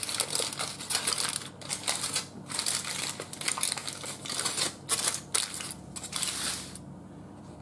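Aluminium grilling foil crinkling and crumpling in quick rustling bursts as it is folded by hand, dying down about a second and a half before the end.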